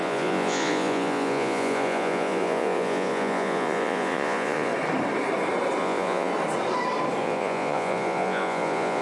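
Steady running noise of radio-controlled model trucks driving, even and unbroken, with no single event standing out.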